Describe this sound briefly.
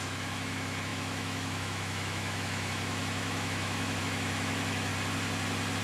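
Cold start of a 2004 Pontiac Grand Prix's 3.8-litre V6.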